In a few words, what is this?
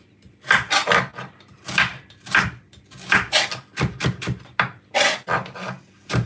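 knife chopping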